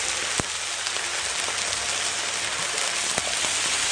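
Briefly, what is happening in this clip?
Water poured into a very hot iron wok, hissing and spattering as it flashes to steam.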